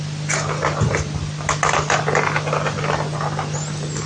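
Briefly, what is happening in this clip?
Persian kittens pawing and scrambling on a round plastic cat toy, making scattered clicks and rattles.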